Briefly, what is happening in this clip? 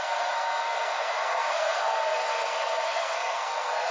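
Handheld hair dryer blowing steadily, a rush of air with a thin steady whine above it. The level swells slightly now and then.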